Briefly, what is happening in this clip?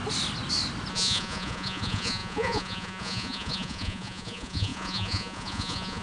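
Small birds chirping repeatedly in short high notes.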